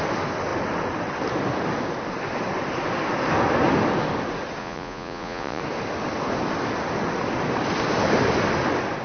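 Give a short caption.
Small ocean waves breaking and washing up a sandy beach.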